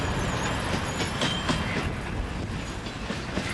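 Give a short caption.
Empty grain hopper cars and boxcars of a freight train rolling past close by, their wheels clattering over the rail joints and the level crossing in a dense run of clicks.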